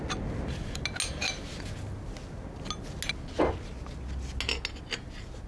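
Scattered small metallic clicks and clinks of threaded air fittings being handled and screwed onto a soldered copper pipe tee: a quick coupling and adapter going on by hand. The sharpest clicks come about a second in, with a duller knock just past the middle.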